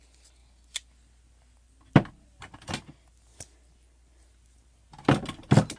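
Irregular clicks and knocks of pocket knives and other small hard objects being handled and set down, with a louder cluster of knocks near the end.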